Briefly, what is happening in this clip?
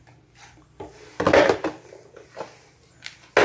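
Scattered taps and knocks of a baby handling the plastic toy tray of a baby walker and a milk bottle.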